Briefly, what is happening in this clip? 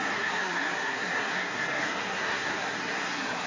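Sterling Bullet bucket truck's Cummins 6.7 L diesel running steadily with the PTO engaged, driving the Altec AT37-G boom hydraulics. Its note wavers in pitch a few times.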